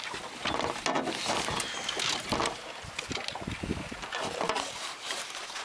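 Scattered knocks, clunks and rustling from people moving and handling gear on a fishing boat, mixed with handling noise as the camera is jostled.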